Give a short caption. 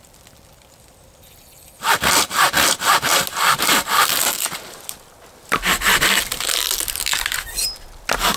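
Hand saw cutting through a dry tree trunk for firewood in quick back-and-forth strokes.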